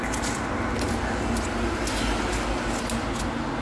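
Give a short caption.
Knife cutting small pieces off a cucumber held in the hand, a fast, irregular run of crisp clicks as the blade snaps through the flesh, over a steady low background hum.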